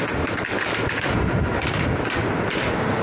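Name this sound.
plastic bottle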